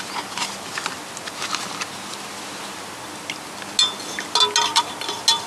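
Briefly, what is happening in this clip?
Metal teaspoon clinking against enamel camping mugs as tea is stirred, in several runs of quick, ringing clinks with short pauses between them.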